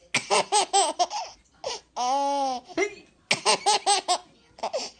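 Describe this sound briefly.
Baby laughing in repeated bursts, some quick chopped giggles and some long high squeals, with short pauses between them.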